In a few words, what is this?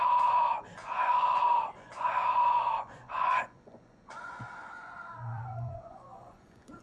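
man's voice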